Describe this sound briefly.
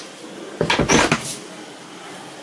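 A motorhome's interior door being handled.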